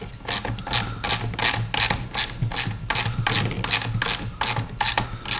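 Socket ratchet wrench clicking in short runs, about two or three strokes a second, as it tightens a nut and bolt.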